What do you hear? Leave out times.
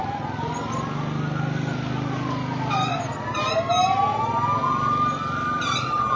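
Emergency-vehicle siren wailing.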